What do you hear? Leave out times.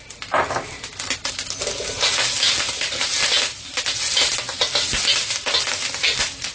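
Garlic and shredded dried food sizzling in a little oil in a stainless steel wok, stirred with a metal spatula that scrapes and clicks against the pan over and over.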